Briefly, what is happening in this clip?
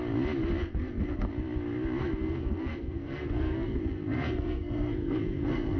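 Race ATV engine running hard, its pitch rising and falling constantly as the rider works the throttle along a rough dirt trail. Frequent knocks and rattles come from the quad going over roots and bumps.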